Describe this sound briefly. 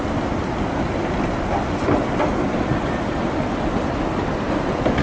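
Tsunami floodwater rushing through a town: a steady, heavy noise, broken by a few sharp cracks and knocks.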